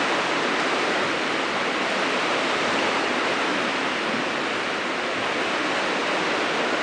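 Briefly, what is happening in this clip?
Steady splashing of breaststroke swimmers racing in a large indoor pool, blended into the echoing noise of the pool hall.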